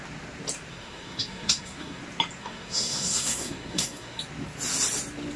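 Close-miked eating of spicy instant ramen noodles: two long slurps of noodles, about two and a half and four and a half seconds in, among scattered wet mouth clicks and chewing. A short loud hum comes right at the end.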